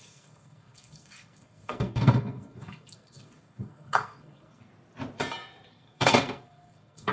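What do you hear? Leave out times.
Water running from a kitchen tap into a sink in short spells, with several clusters of knocks and clatter from utensils being handled at the sink.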